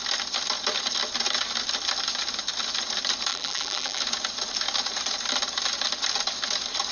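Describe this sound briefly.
Steady rain falling on a window pane: a dense stream of fine drop ticks over a constant hiss.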